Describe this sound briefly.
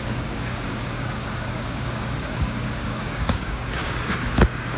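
Steady low mechanical hum throughout.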